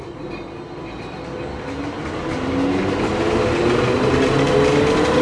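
Commuter train pulling away and gathering speed: a rising whine climbs steadily in pitch over the rumble of the wheels, growing louder throughout.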